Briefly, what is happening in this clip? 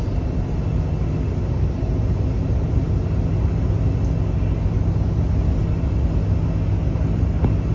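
Tour motor coach driving, heard from inside the cabin: a steady low engine and road rumble with a constant hum.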